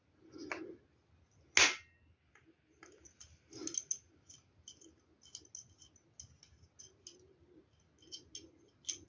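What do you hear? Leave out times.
Handling noise: scattered clicks and knocks of a small flat metal part being handled and fitted to the plastic case of a portable power station, with light rustling between them.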